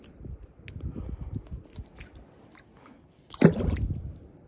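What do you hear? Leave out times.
Handling noise and light metallic clicks as a spinner lure's treble hook is worked free of a small landlocked salmon.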